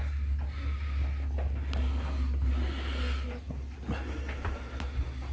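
Handheld phone microphone handling noise: a steady low rumble with a few sharp clicks, and a soft hiss about two and a half seconds in.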